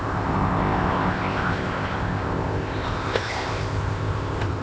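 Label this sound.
traffic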